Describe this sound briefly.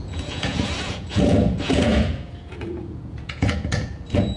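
Drill driving screws in a few short runs, with knocks and clatter of handling in between.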